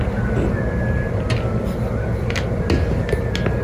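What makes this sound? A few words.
craft handling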